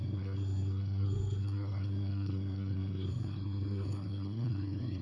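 Steady low mechanical hum, like a motor running without pause, with a few faint high chirps over it.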